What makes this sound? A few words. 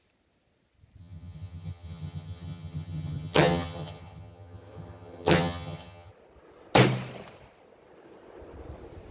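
rifle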